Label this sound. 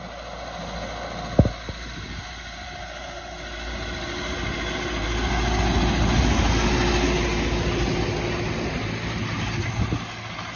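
tractor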